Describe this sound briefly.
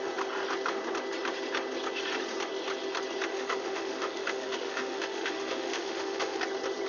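KiHa 122 diesel railcar running, heard from the cab and sped up to double speed: a steady hum with rapid clicking from the wheels on the rails.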